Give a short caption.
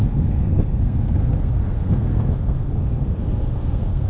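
Steady low rumble of a velomobile on the move, with road noise and wind buffeting the microphone.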